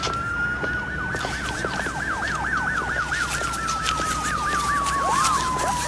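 Emergency sirens sounding together: a slow wail that rises and then gradually falls, with a fast warbling yelp sweeping up and down over it several times a second.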